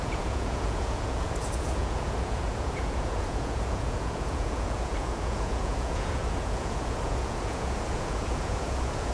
Morasko nature reserve - forest clearing
autumn wind brings down lots of leaves, branches and acorns. this a quite spacious area of the forest, not too many bushes near the forest floor. quite nice to listen to wind playing among trees (roland r-07 internal mics)